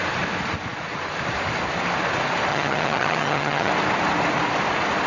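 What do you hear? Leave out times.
Steady rush of a partly frozen waterfall, water pouring behind a curtain of ice, blended with traffic noise from a highway below.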